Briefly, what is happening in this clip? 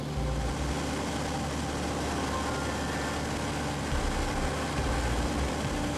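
Piper PA-28 Archer's four-cylinder Lycoming engine and propeller droning steadily in flight, heard inside the cabin.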